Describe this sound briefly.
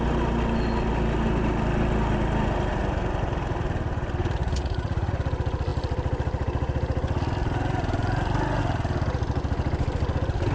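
Honda Pop 110i's small single-cylinder engine running steadily while riding, with wind and road noise.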